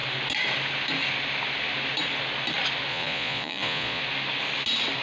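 Chicken liver adobo bubbling and sizzling in a metal pot with a steady hiss, as it simmers with all its ingredients in. A metal utensil clinks against the pot about half a dozen times.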